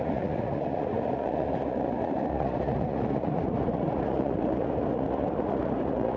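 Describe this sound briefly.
Passenger train running along the line, heard from an open carriage window: a loud, steady rumble of wheels on the rails mixed with rushing air.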